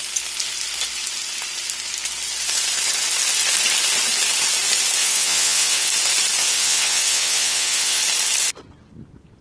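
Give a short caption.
Diced courgette frying in a pan.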